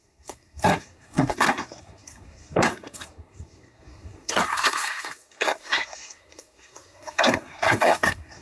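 Irregular knocks and bangs of hand work on a car's engine bay during engine removal, with a longer rasping noise about four seconds in.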